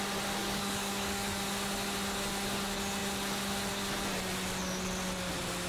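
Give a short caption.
Brushless electric motor and propeller of a Skywalker X5 flying wing running in flight, heard through its onboard camera over steady wind rush.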